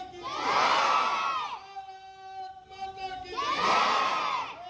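A crowd of schoolchildren chanting in call-and-response. A single voice calls a long drawn-out line, and the children answer with a loud shout in unison. This happens twice, about three seconds apart.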